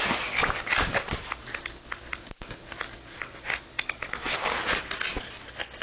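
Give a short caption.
Sheets of construction paper and craft supplies being shuffled and rustled by hand in a search for a missing piece of paper, with irregular small taps and clicks.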